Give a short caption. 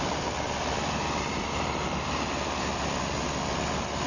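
Diesel tractor engines and a backhoe loader's engine running hard under heavy load, straining together to pull a fully loaded trolley free of soft mud. Loud and steady throughout.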